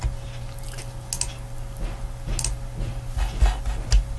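Scattered light clicks of a computer mouse and keyboard as a screen share is being set up, over a low steady hum.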